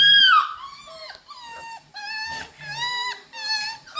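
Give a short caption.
Cockapoo puppies about seven weeks old yipping and whining in quick succession as they play-fight, many short high-pitched calls that rise and fall in pitch.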